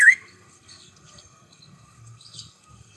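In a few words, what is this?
white-rumped shama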